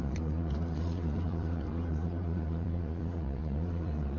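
Steady low drone of a Boeing 737-800's cabin: engine and airflow noise heard from a passenger seat, with a couple of faint clicks in the first second.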